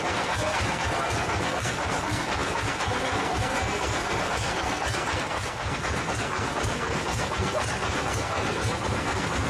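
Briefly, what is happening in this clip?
Sawmill band saw and the engine driving it running steadily: a fast, even engine beat under a continuous hiss, as a large log is fed through on the saw carriage.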